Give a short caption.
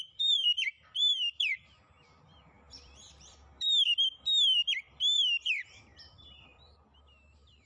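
Oriental magpie-robin singing.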